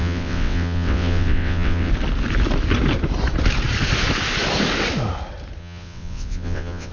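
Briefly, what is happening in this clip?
Polygon D6 mountain bike ridden on a dirt trail.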